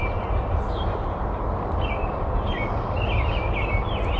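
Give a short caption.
Birds chirping in short calls repeated many times over a steady low background rumble.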